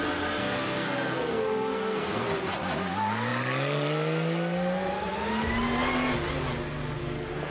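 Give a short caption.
Porsche 911 GT3 Cup race cars' flat-six engines running loud at racing speed, revving up through the gears with repeated rises and sudden drops in pitch at each shift.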